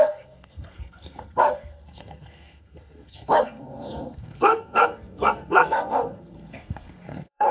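Small dog barking at a fake tiger: spaced alarm barks at first, then a quick run of barks about four and a half seconds in.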